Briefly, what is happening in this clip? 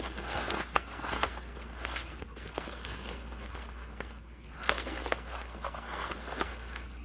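Loose sheets of lined paper and folded printer paper rustling and crinkling as they are leafed through by hand, in irregular bursts with sharp little crackles.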